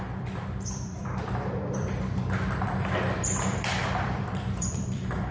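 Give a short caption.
Table tennis ball and bats during a rally: a string of sharp clicks and pings at uneven spacing as the ball bounces off the table and is struck, over a steady low hum.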